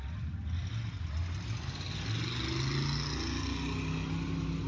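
Mud drag car's engine revving hard as it launches from the start line and accelerates down the mud pit. It grows louder about a second in and climbs in pitch, then holds high.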